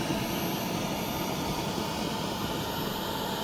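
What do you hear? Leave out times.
Model jet turbine engines, including the KingTech K45 turbine in an Avios MiG-17 Fresco model, running with a high whine over a rushing hiss.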